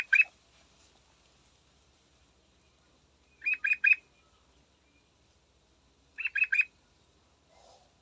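Yellow-vented bulbul calling: three short phrases of three quick, bright notes each, a few seconds apart.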